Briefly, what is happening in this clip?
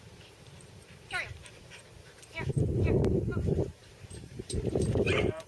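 A dog barking and yipping several times, excited while running an agility course.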